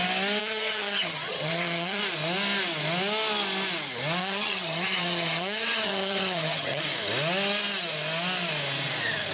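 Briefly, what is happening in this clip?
A small engine revved up and down over and over.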